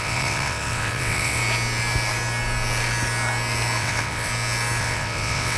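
Wahl Figura Pro lithium-ion cordless horse clipper running with a steady low hum as it trims a horse's muzzle whiskers, its 5-in-1 blade set to the closest setting, 40.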